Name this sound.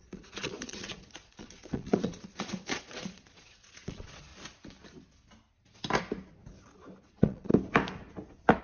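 plastic wrap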